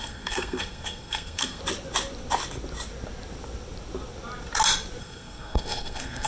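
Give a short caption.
Small screws being turned with a precision screwdriver into the plastic body shell of a DJI Inspire 2 drone, with light clicks and handling taps.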